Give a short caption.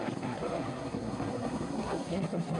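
Wind and riding noise on the microphone of a bike-mounted action camera as a bicycle rolls along a wet road in the rain: a steady, fluctuating rush.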